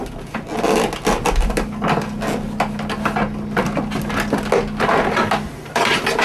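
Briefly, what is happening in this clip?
Upright vacuum cleaner, switched off, being handled and put away: irregular knocking, clicking and rattling of its plastic body, handle and cord.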